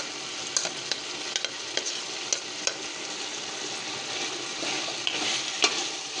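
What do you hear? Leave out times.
Chicken pieces frying in oil in a pot, with a steady sizzle. A metal spoon stirs in freshly added garlic paste, with frequent scrapes and knocks against the pot. The paste is being fried until its raw smell is gone.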